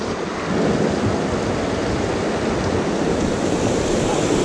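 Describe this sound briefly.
Mountain stream water rushing steadily.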